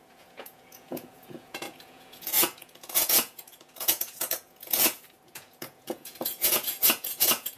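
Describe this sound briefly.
A long knife blade scraping across a block of ice, shaving it into fine ice in clusters of quick, sharp strokes with short pauses.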